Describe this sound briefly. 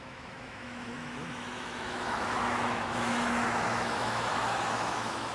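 Several cars passing by in turn on the road, each swelling and fading away, the loudest one late on.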